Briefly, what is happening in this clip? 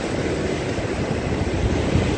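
Rough sea surf breaking and washing over shoreline rocks, with wind buffeting the microphone.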